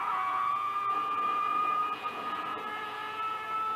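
A man's long, high scream from a kung fu film soundtrack, held on one slightly rising pitch. It is played through a TV's speaker.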